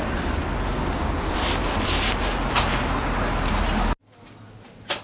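Steady low rumble and hiss of outdoor street background noise, which cuts off abruptly almost four seconds in, leaving a much quieter background with a few faint clicks.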